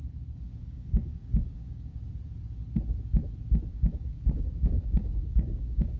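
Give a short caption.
Handling noise on a handheld phone's microphone.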